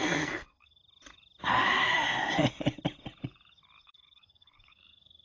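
Frogs croaking at night: two loud bursts of croaking near the start, then fainter scattered croaks over a steady high trill.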